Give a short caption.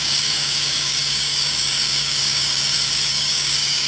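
Air-powered mini vac on a compressor air hose hissing steadily as it sucks engine oil out of the oil pan.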